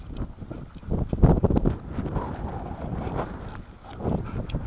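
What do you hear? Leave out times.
Wind rumbling on the camera microphone while walking outdoors, with scattered knocks of handling.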